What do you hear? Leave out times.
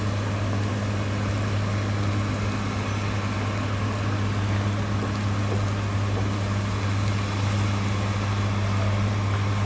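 Heavy truck's diesel engine pulling uphill under load, a steady low drone.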